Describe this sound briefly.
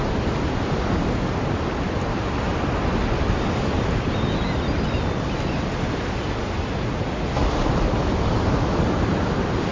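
Gale-force wind and lake waves breaking against a pier and breakwater: a steady rushing noise that swells now and then with the gusts and surf.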